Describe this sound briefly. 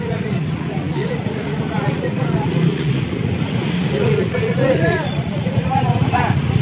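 Steady low hum of a vehicle engine running.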